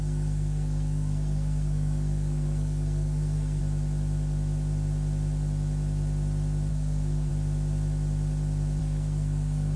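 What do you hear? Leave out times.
Steady electrical mains hum that never changes, the only sound on an otherwise empty soundtrack.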